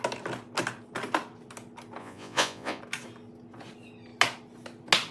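Lid of a hard plastic waterproof case being shut and its latches snapped closed: a string of irregular sharp clicks and knocks, plastic on plastic.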